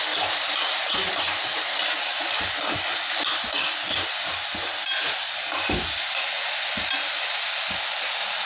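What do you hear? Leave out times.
Chopped food frying in a metal pan, with a steady sizzle throughout.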